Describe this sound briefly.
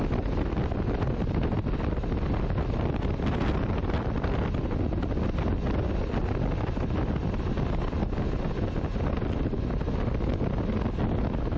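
Steady wind rush buffeting the microphone of a motorcycle riding at road speed, heaviest in the low end and unbroken throughout.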